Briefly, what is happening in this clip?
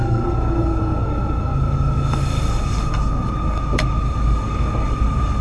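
Mercedes-Benz O407 city bus with a ZF Ecomat automatic gearbox under way.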